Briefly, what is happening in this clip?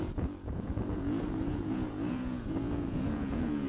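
KTM EXC dirt bike's single-cylinder engine running under load on a steep climb.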